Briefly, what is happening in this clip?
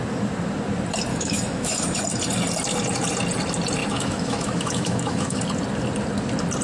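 Water poured from a steel kettle into a steel tumbler, a splashing trickle.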